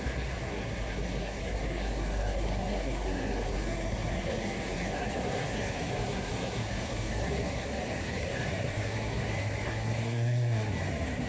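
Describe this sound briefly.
Steady noise of heavy rain and wind, with cars driving by on a wet road.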